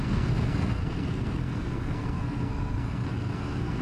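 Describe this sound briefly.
Sport motorcycle engine running steadily at cruising speed, heard with wind rushing over the helmet-mounted microphone.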